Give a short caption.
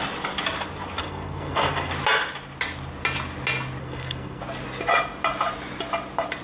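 A spoon scraping and knocking against the inside of an enamelled pot as a wet mushroom and scallion mixture is scooped out onto spaghetti in a glass baking dish. It comes as irregular scrapes and clicks.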